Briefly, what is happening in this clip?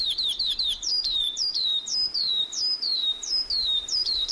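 Lark singing.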